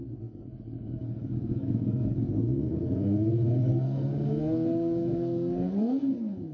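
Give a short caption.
Suzuki GSX-S1000 inline-four running through a Lextek CP1 aftermarket silencer, idling between about eight quick throttle blips, each rev rising sharply in pitch and dropping straight back to idle.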